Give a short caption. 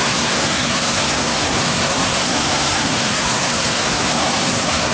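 Waterfall rushing steadily, an even hiss of falling water.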